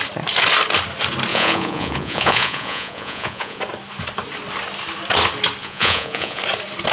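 Handling noise: scratchy rustling, then three sharp knocks near the end.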